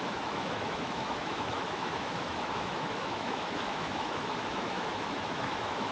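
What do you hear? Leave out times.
Rocky stream rushing over boulders.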